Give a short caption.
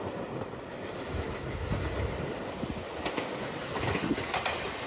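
Rapid Marine Liner electric multiple-unit train passing. Its wheels clatter over the rail joints in a fast run of clicks.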